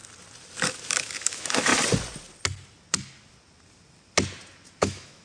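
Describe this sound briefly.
Hand chopping with a small blade into green sapling wood, cutting poles.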